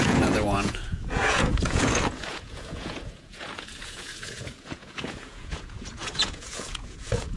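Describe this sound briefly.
Snow shovels scraping and chunks of heavy, wet snow knocking into a plastic jet sled, with a plastic tarp rustling, in an irregular run of scrapes and thuds.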